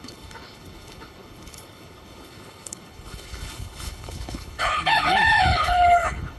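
A rooster crows once: a single loud crow of about a second and a half, coming about four and a half seconds in. A low rumble sits underneath from about halfway through.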